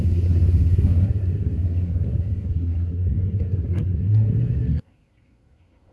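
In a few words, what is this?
truck engine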